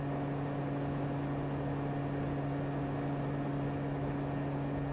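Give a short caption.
Electric motor and propeller of a Hobby King Sky Eye RC plane running steadily in flight, a constant whine and hum with wind rushing over the onboard camera's microphone.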